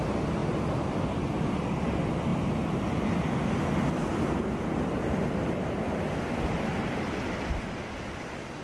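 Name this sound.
ocean waves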